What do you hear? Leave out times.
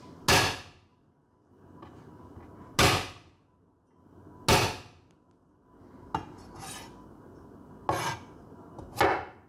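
Steel cleaver striking a wooden cutting board as garlic cloves are smashed and chopped.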